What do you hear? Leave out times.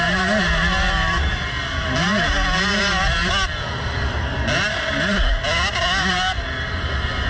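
Motocross bike engine revving, its pitch rising and falling again and again as it is ridden through the gears, heard from onboard the bike with wind rumbling on the microphone.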